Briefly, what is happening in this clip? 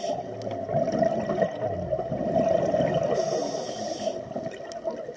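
Scuba diver breathing through a regulator underwater.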